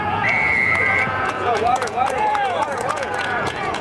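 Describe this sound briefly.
Indistinct shouting and calling from players and spectators across an open rugby field, a steady babble of voices with no clear words, over a low rumble.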